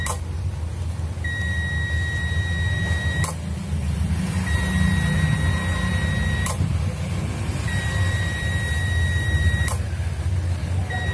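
Prolink UPS alarm buzzer sounding long, steady beeps of about two seconds each, repeating roughly every three seconds, each cut off by a sharp click, over a steady low hum. The unit will not power up even with a new battery fitted.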